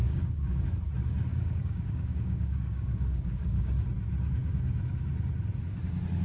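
Vintage Ford car's engine running, heard from inside the cabin as a steady low rumble.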